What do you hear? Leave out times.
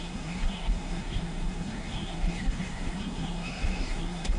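XP Deus metal detector giving faint signal tones.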